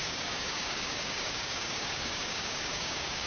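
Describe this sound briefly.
Steady white noise: an even, unchanging hiss, strongest in the high pitches.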